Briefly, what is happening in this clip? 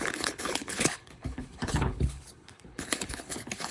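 Yellow padded mailer envelope being handled and torn open by hand.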